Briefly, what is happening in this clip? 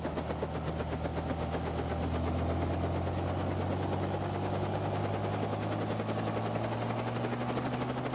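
Robinson R44 helicopter running close by.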